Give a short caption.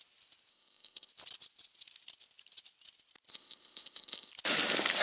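Sikaflex adhesive being run out of a caulking gun, sped up: scattered faint clicks and ticks with only a thin, high sound and no low end.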